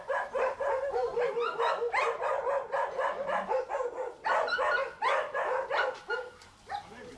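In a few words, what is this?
dog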